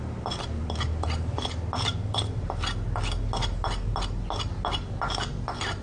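A spoon clinking and scraping against a china saucer about four times a second, as cassava flour is pushed off the saucer into a bowl of flaked corn meal.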